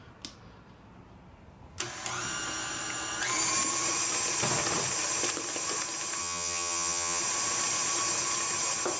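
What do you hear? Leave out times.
KitchenAid Classic stand mixer's motor running with its paddle, creaming a cream-cheese cheesecake batter as eggs go in, with a steady whine.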